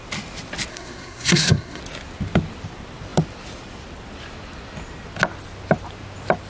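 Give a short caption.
Kitchen knife dicing an onion on a wooden cutting board.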